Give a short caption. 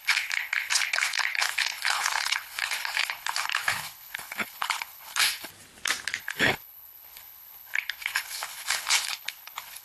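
Kinder Joy eggs being unwrapped by hand: their crinkly plastic wrapper being torn and peeled off in irregular bursts.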